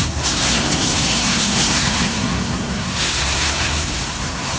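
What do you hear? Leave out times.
Spray from a 12-volt soft-wash pump sprayer hitting a wooden fence: a steady hiss that swells and eases as the stream sweeps across the pickets, with a low hum underneath.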